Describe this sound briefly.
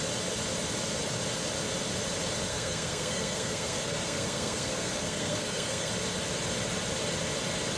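Microwave oven running with its steady hum and fan noise, mixed with the hiss of steam from a sealed Listerine bottle heating inside it as pressure builds.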